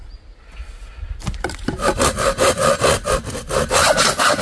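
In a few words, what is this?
hand saw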